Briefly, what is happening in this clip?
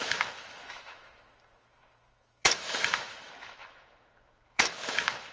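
Rifle shots from an AR-style rifle with an 18-inch .223 Wylde barrel.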